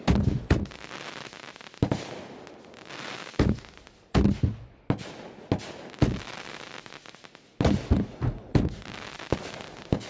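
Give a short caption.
Consumer aerial fireworks going off overhead.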